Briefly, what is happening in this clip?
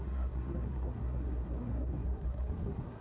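Volkswagen Amarok pickup's engine running at low, varying revs as it crawls over off-road terrain, over a rough rumble from the vehicle and ground.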